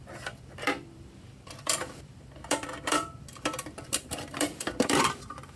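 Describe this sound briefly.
Small plastic containers being handled and opened, and toppings such as beads, sprinkles and glitter shaken from plastic cups onto slime in a glass dish. There are several spells of crinkly rustling broken by clusters of sharp clicks and taps.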